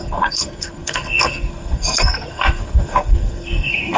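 Light, irregular clicks and taps of a smart door lock's outer handle and metal faceplate being positioned by hand against a wooden door.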